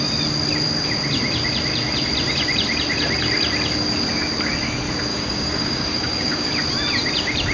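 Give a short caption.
Natural ambience: insects droning steadily at a high pitch, with birds giving short rapid trills on and off.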